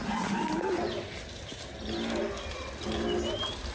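Birds calling: a low cooing call comes three times, about a second apart, with a brief high chirp near the end.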